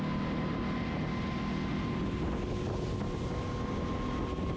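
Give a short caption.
Motorboat engine running under way.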